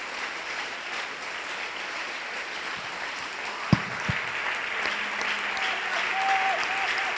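Church congregation applauding, a steady continuous clapping offered as praise. About four seconds in come two sharp thumps, and from about six seconds a faint held note with short breaks sounds under the clapping.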